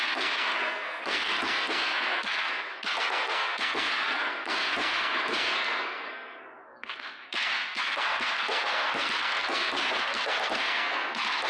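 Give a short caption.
Aerial fireworks going off.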